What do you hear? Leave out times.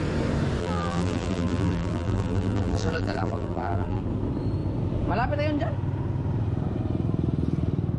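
Motorcycle engine running steadily while riding, a constant low rumble mixed with road noise.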